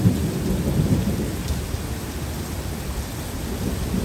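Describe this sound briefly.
Heavy rain falling steadily on trees and pavement, its hiss swelling and fading a few times.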